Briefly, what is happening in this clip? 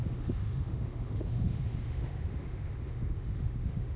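Low, steady engine rumble of a widebody first-generation Toyota 86 sports coupe's flat-four as the car creeps forward at walking pace.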